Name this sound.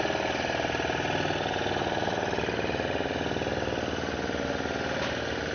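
boat engine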